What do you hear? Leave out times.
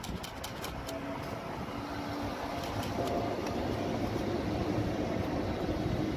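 A pair of Class 90 electric locomotives passing at speed with a container freight train.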